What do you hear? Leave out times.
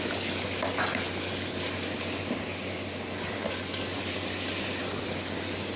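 Beef and bacon pieces searing in a stainless steel pot, a steady sizzle as the meat seals and gives off its water, while a wooden spoon stirs them and knocks against the pot a few times.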